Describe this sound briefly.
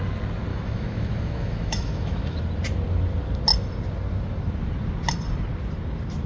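Lakeside outdoor ambience.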